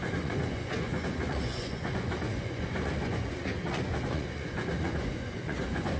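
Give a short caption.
Covered hopper wagons of a freight train rolling past close by at speed, a steady rumble with the wheels clattering on the rails.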